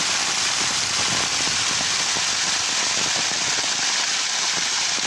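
Heavy rain falling in a steady, even hiss, mixed with the rush of rainwater pouring down a stone wall and running off along the road edge.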